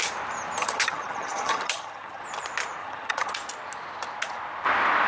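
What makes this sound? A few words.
slalom poles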